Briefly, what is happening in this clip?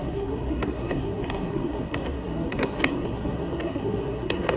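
Light, scattered metal clicks and ticks from a flat multi-tool wrench being fitted to and turned on the nut of a bicycle's coaster brake arm bolt.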